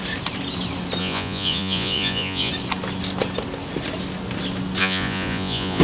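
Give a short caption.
Hard clicks and taps of footsteps on roof slates.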